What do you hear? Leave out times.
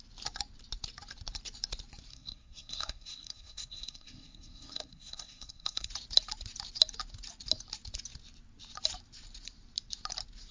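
A pine cone rubbed and scratched against the ear of a binaural microphone, giving a close, dense crackling and scratching made of many small clicks.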